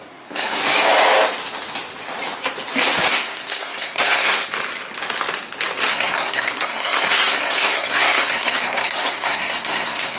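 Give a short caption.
Packaging rustling and crinkling in irregular bursts, with small clicks and knocks, as the padded parts of a flat-pack shelving unit are unwrapped and handled.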